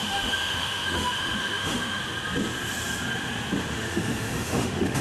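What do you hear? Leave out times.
A JR West 225-series electric train pulling away from the platform. Its traction motor whine climbs in pitch as it accelerates.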